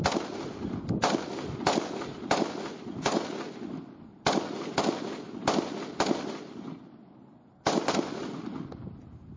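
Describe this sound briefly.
Rapid semi-automatic fire from a muzzle-braked Noreen BN36 rifle in .30-06: about twenty loud shots, each trailing a long echo.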